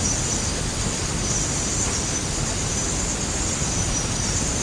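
Pause in the talk: a steady high-pitched chirring like crickets or other insects, over an even background hiss.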